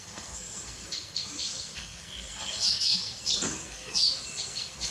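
Small birds chirping: a run of short, high chirps, loudest around three seconds in and again near four seconds.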